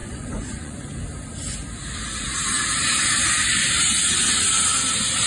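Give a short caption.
Model of the BR Britannia-class steam locomotive 70007 running with a loud hiss of steam.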